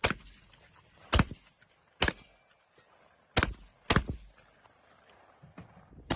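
Six gunshots from a shouldered long gun, fired at uneven intervals of about a second, with two close together a little past the middle. A softer knock comes shortly before the last shot.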